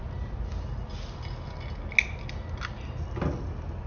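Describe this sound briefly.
Kitchen handling sounds: scattered sharp clinks and knocks of utensils, a pan and dishes being handled.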